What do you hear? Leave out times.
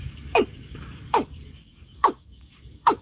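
Watercock (keb-keb) calling.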